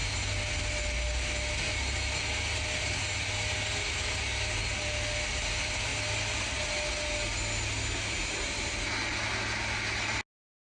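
Steady machine-like noise with a low rumble and a faint constant tone, unchanging throughout, that cuts off abruptly about ten seconds in.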